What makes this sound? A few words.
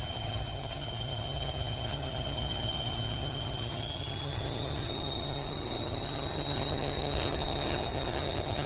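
diesel locomotive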